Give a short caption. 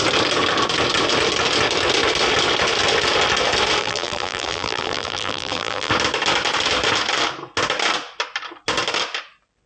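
Many glass marbles rolling and clattering down a sloped wooden marble-run board with carved hollows, a dense continuous rattle.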